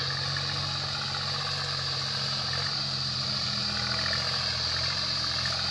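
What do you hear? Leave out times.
Tractor engine running steadily under load while pulling a disc harrow through a field, growing gradually louder as it comes nearer.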